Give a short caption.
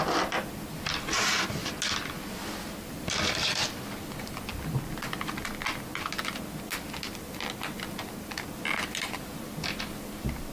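Small 3D-printed plastic parts and a printed plastic kit card handled by hand.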